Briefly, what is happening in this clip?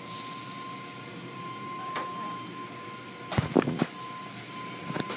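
Automatic tunnel car wash machinery running: a steady mechanical whir with a thin high whine and a hiss of water spray.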